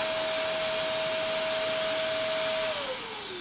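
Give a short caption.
Eureka wet/dry vacuum-mop running its self-cleaning cycle on the base, a steady motor whine.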